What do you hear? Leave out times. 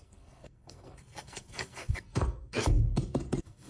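Kitchen food-preparation sounds: irregular clinks, knocks and scrapes of utensils and dishes, with a few louder thumps.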